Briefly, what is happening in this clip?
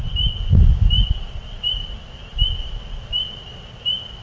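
A frog calling steadily.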